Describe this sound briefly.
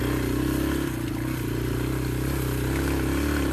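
Dirt bike engine running steadily while riding a trail, its pitch changing a few times as the throttle is worked.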